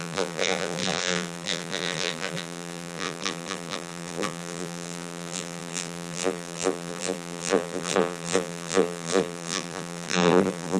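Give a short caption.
Screwdriver turning out screws from the metal hinge plate of a Kenwood Chef mixer.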